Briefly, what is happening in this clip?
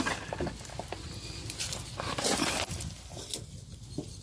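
Wooden boards and wood chips being handled.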